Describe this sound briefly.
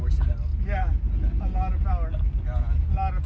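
Steady low rumble of a car's engine and road noise heard inside the cabin.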